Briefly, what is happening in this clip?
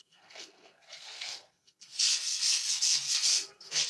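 Hand sanding of a painted marine-plywood wardrobe: sandpaper rubbing back and forth over the surface in quick strokes.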